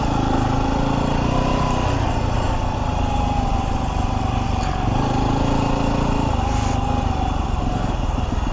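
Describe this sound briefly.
Yamaha WR250R's 250 cc single-cylinder four-stroke engine running under way on a dirt road, its note rising and falling with the throttle.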